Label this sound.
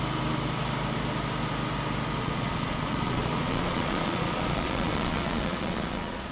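sawmill engine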